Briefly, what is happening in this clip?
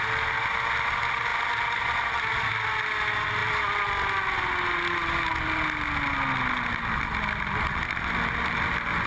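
Onboard sound of a motorcycle at track speed: its engine note climbs under acceleration, falls away while slowing for a bend.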